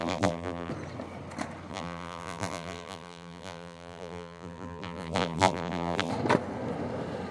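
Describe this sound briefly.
Skateboard wheels rolling over the skatepark ground with a steady rumble, broken by several sharp clacks of the board striking the surface.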